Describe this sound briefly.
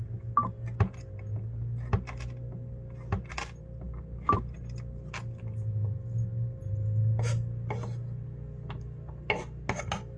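Knife clicking and tapping against a wooden cutting board at irregular intervals as a block of cheese is cut into cubes, over a low steady hum.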